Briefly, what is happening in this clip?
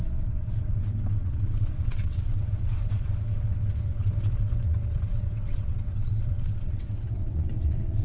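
Cabin noise of a double-decker coach at road speed: a steady low rumble from engine and road, with a faint hum that drifts slightly in pitch.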